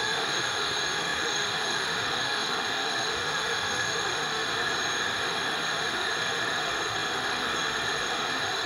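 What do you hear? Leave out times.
Gas-turbine power unit of a 2K12 Kub (SA-6 Gainful) missile launcher, which drives its 30 kW generator, running with a steady high whine and hiss.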